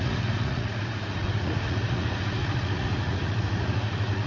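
Engine of a DTH borewell drilling rig running steadily with a low, even, rapid pulse.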